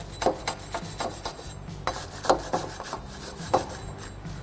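Hand wire brush scrubbing light surface rust off a car's front wheel hub in quick back-and-forth rasping strokes, about three a second.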